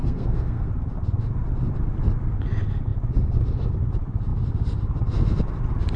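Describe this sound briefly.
Motorcycle engine running steadily while the bike rides over a loose, rocky gravel track, with the rumble and scrape of tyres over stones.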